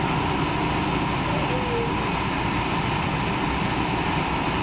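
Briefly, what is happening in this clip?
Yak-52's nine-cylinder M-14P radial engine and propeller running loud and steady, heard from inside the cockpit.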